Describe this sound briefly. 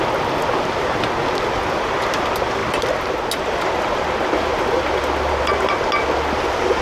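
Tea being made in a metal pot and mug: scattered light clinks of metal cookware over a steady hiss.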